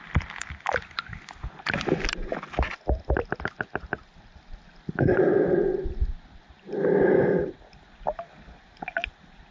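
Water splashing and clicking against the camera as it goes under the lake surface, a quick run of sharp ticks and knocks. This is followed by two rushing breaths through a snorkel, each about a second long.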